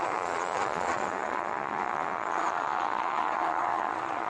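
Broad rushing noise of a passing engine, strongest at first and fading away near the end, over a faint steady hum.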